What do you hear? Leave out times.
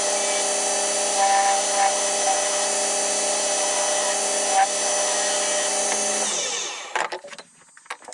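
A 1970s Coronet woodworking lathe running fast on its direct drive, reduction gear removed, as a gouge cuts a spinning ash blank, with short scraping sounds of the cut.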